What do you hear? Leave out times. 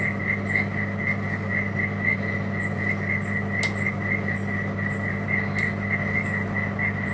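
A steady, evenly pulsing high chirp like an insect's, over a low steady hum. Sparse faint clicks come from a Lishi LW4 pick-decoder working the pins of a Lockwood pin-tumbler lock.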